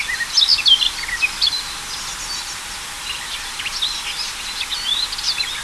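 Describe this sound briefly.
Garden warbler singing: long runs of fast, rich warbling.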